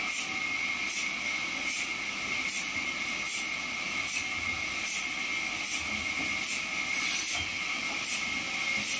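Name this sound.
band saw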